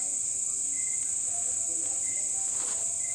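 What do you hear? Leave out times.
Crickets chirping: a steady, high, unbroken trill.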